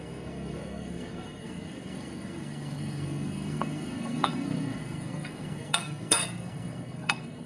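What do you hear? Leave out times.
Light hammer taps on the aluminium housing of a vacuum cleaner motor: about a dozen sharp metallic knocks at uneven intervals over a steady low hum. The taps are kept soft on purpose so the housing does not deform while it is worked apart.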